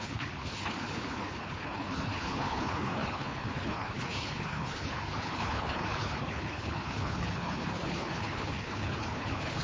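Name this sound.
background noise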